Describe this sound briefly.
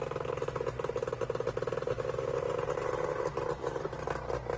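Nissan 40 hp two-stroke outboard motor running out of the water on a garden-hose supply.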